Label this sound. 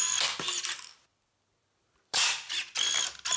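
firework launcher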